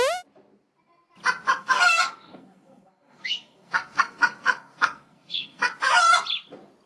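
A short, loud, sharply rising whistle, then a rooster crowing and clucking: two longer crows and a run of short, evenly spaced clucks between them.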